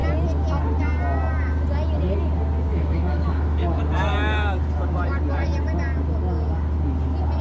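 Large truck-mounted diesel generator running steadily with a deep, even hum, with people talking close by over it.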